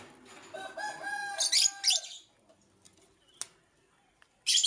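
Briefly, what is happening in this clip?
Lovebirds calling.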